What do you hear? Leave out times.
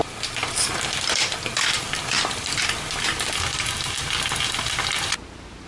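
A pot of stew bubbling while it is stirred with a ladle.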